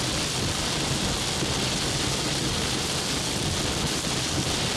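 Steady noise of a moving car: engine and tyre rumble under a loud, even hiss.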